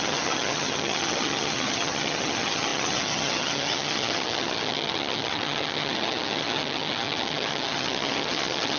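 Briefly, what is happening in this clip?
Small mountain waterfall cascading over boulders into a rocky pool: a steady, loud rush and splash of falling water.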